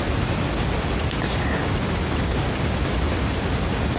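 Crickets chirring steadily in the background, a continuous high pulsing trill over faint room hiss, with one soft tick about a second in.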